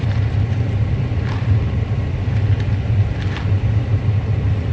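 Steady low rumble of a car heard from inside its cabin, with a couple of faint brief rustles.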